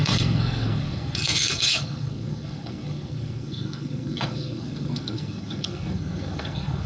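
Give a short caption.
Spring-loaded desoldering pump snapping as its plunger is released, four sharp snaps with brief rattling bursts between them, while a soldering iron melts the joints of a shorted zener diode on a TV circuit board.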